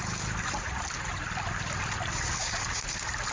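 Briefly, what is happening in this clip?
Stream water trickling steadily where it flows out under a concrete culvert.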